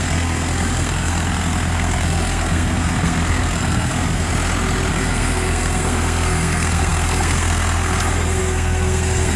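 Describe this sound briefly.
Perkins four-cylinder diesel engine of a 1999 Scattrak 1750D skid steer running steadily.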